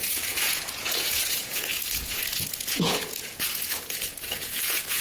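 Bubble-wrap plastic mailer crinkling and crackling irregularly as it is handled and cut open with scissors. A brief vocal sound comes a little past halfway.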